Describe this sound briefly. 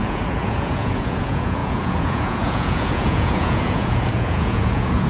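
Steady roar of busy city road traffic, cars and buses passing close by.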